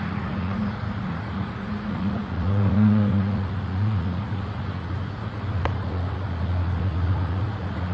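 Soft puffing on a Savinelli tobacco pipe while two lit matches are held over the bowl to char the tobacco, over a low steady hum. There is a single sharp tick about five and a half seconds in.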